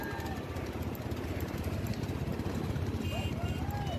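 Motorcycle engines running at speed with heavy wind noise on the microphone, and men shouting over them toward the end.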